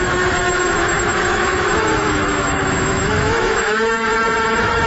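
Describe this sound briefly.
Emax 1806 2280kv brushless motors spinning HQ 5045 bullnose propellers on an FPV racing quadcopter, a loud buzzing whine heard from the onboard camera. The pitch sags slowly.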